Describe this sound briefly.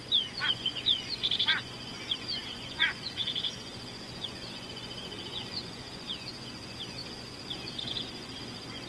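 Wild birds calling.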